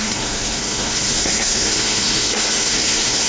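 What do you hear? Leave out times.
Chopped amaranth stems frying in hot oil with onions in a pressure cooker.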